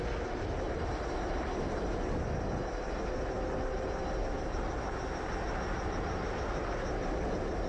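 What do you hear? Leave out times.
Specialized Turbo Levo e-bike's mid-drive motor whining steadily under pedalling, mixed with tyre noise on asphalt and wind on the microphone.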